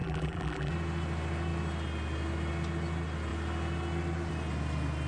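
Tractor diesel engine running steadily, heard from inside the cab, its exhaust pipe cut short. The engine note shifts slightly near the end.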